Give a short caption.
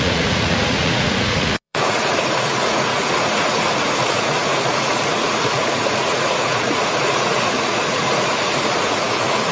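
A large waterfall's heavy, steady rush of falling water.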